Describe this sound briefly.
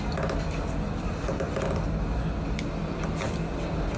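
Scattered small clicks and taps of a smartphone being taken apart by hand with small tools, over a low steady hum.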